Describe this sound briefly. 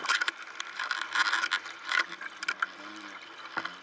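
Underwater noise picked up through an action camera's waterproof housing.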